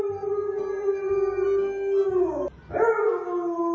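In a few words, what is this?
dog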